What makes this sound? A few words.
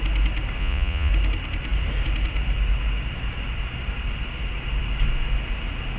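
room noise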